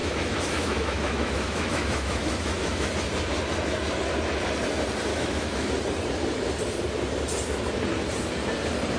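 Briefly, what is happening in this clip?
CN freight train rolling past, a steady rumble of wheels on rail that holds through the whole stretch.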